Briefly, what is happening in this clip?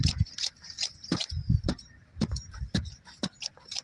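Irregular sharp clicks and soft low thuds as rolls of grass turf are handled, unrolled and pressed down onto bare soil.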